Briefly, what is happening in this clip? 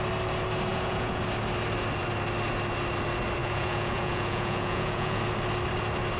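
KTM 790 Adventure motorcycle's parallel-twin engine running at a steady cruising speed under constant throttle, its pitch holding level.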